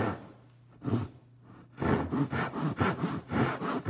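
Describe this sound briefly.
Hand saw cutting through wood in repeated back-and-forth strokes, sawing the shoulders of half-lap joints.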